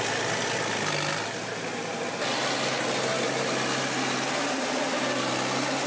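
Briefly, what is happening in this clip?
Engine of a Pulcinelli side-by-side harvester running steadily.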